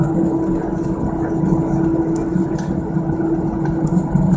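Airbus A320 cabin noise while taxiing: the jet engines running at idle, a steady rumble with one held tone, heard from inside the cabin.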